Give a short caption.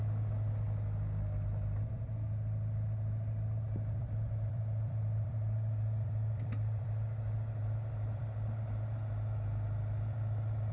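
Drott Komatsu D31-S crawler loader's diesel engine running steadily at idle.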